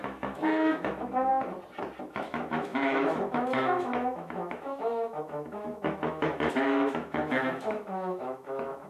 private concert, nov 23, 2007 - Köln, private concert, nov 23, 2007
excerpt from a private concert. playing: dirk raulf, sax - thomas heberer, tp - matthias muche, trb
Cologne, Germany, 29 May 2008